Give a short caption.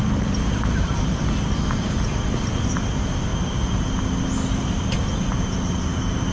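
Outdoor walking ambience: scattered footsteps on a concrete path over a steady low rumble, with a faint, steady high insect trill throughout.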